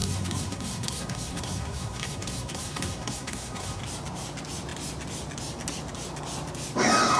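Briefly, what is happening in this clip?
Handheld trigger spray bottle misting bug remover onto a car's front end, over a steady low hum.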